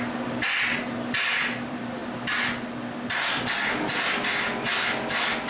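A bottle brush scrubbing out a drilled concrete anchor hole in a few long hissing strokes over a steady hum, then a compressed-air blow gun firing short rapid blasts, about two to three a second, to blow the concrete dust out of the hole.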